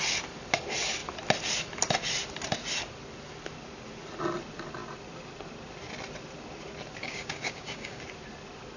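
Cord rubbing and scraping as it is pulled through a Turk's head knot wound on a cardboard tube: a quick run of short strokes over the first three seconds, then a few fainter ones about seven seconds in.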